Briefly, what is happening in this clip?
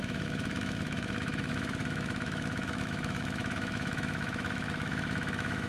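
Tractor's diesel engine running steadily.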